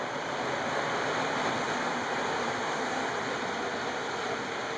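Steady rushing noise of city traffic, swelling slightly at first and then holding even.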